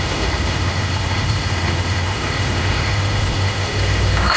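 Steady low hiss and hum of the gongura chicken curry simmering in a pan on a gas stove, then a sudden short loud clatter near the end.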